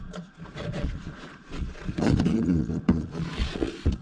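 Hands working on plumbing: irregular rubbing and scraping, with a few sharp clicks and knocks toward the end.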